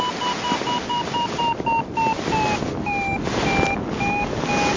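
Paragliding variometer beeping rapidly, a climb signal showing the glider is rising in lift. The pitch dips a little around three seconds in and climbs again near the end as the lift weakens and strengthens, over steady wind rushing past the microphone.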